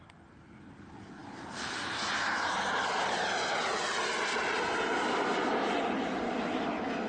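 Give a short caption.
Turbine engines of radio-controlled model jets flying by: a steady jet whine whose pitch slides down as a plane passes.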